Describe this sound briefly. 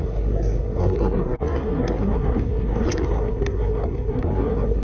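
Wind buffeting the microphone of a camera riding on a moving bicycle, mixed with the rumble of tyres on the path and scattered small clicks and rattles from the bike.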